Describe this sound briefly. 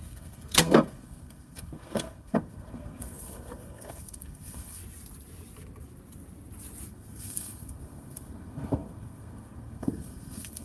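Knocks and bumps of wooden beehive parts being handled.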